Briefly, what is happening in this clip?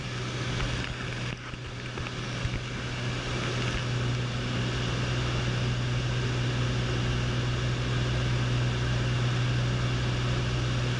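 Light single-engine propeller aeroplane's engine and propeller droning steadily in cruise, heard from inside the cabin, with a strong low hum under a hiss of airflow.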